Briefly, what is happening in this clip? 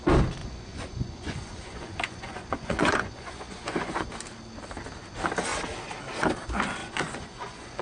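A car's headliner board knocking and scraping against the door opening and interior as it is worked out sideways through the front door.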